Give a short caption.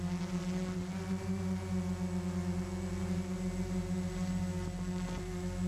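Walkera QR X350 quadcopter's electric motors and propellers running with a steady buzzing drone, heard from the camera mounted on the drone in flight.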